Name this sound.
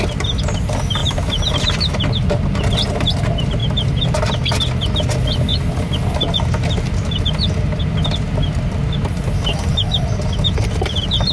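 chick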